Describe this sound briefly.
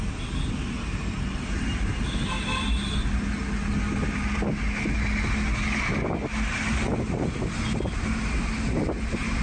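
Ride noise from inside a moving road vehicle: a steady low rumble of engine and road, with irregular gusts of wind buffeting the microphone.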